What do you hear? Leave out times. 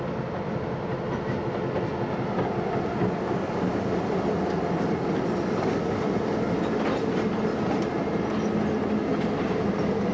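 A consist of four-axle EMD diesel locomotives with 645 engines passes close by, engines working as they lug part of a heavy train up a grade. Wheels clack over rail joints, and the sound grows a little louder as the units come alongside.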